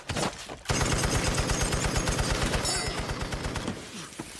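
Machine gun firing: a few shots, a brief pause, then a long rapid burst starting about a second in that dies away near the end.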